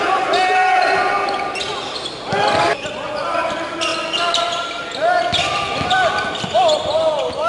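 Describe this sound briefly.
Basketball game sound in a large sports hall: a ball bouncing on the court, with voices calling out over it.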